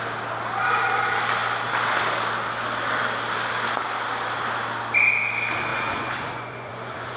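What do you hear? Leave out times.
Ice hockey play around the goal over a steady low rink hum.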